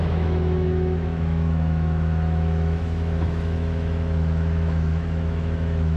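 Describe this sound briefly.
John Deere skid steer's diesel engine running steadily as its bucket scoops into a pile of ear corn.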